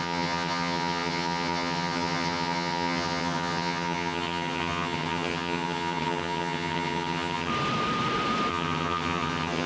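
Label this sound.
flowing water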